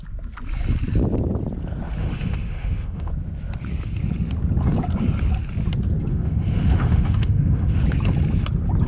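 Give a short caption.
Small fishing boat at sea.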